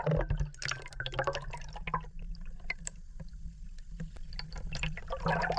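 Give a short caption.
Water splashing and dripping around a paddle craft, with many small irregular clicks and knocks.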